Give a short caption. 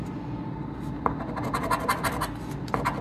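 A coin scratching the coating off a paper scratch-off lottery ticket, in bursts of quick back-and-forth strokes with short pauses between them.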